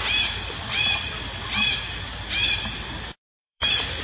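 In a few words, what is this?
animal call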